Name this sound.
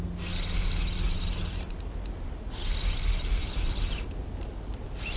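fishing reel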